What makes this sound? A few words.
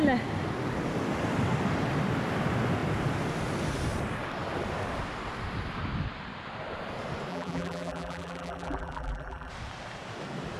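stream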